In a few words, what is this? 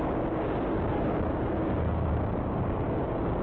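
race car engine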